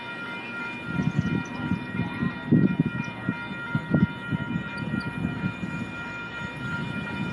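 Freight train passing, with a run of irregular low knocks from wheels on the rails through the middle and a steady high tone underneath.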